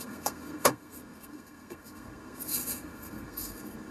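Paper kitchen towels rustling and crinkling as hands press and pat raw salmon steaks dry on a stainless steel plate, with a couple of light knocks in the first second.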